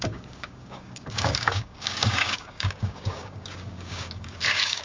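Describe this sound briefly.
Cardboard sheet carrying a heavy BMW Getrag 260 transmission scraping and crunching as it is dragged over concrete, in irregular bursts with a few knocks.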